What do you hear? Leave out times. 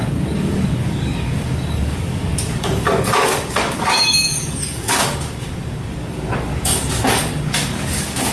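Diesel injection pump test bench running with a steady low rumble. Short sharp hissing and clattering bursts come in several times over it while the bench controls are worked.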